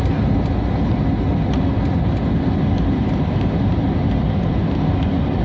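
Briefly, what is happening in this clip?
Cabin noise of an Airbus A320neo climbing out after takeoff: its turbofan engines at climb power heard inside the cabin as a steady, loud, deep noise.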